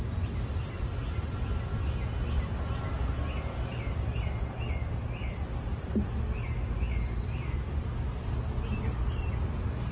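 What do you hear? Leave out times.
Garden ambience: birds chirping in short repeated phrases over a steady low rumble.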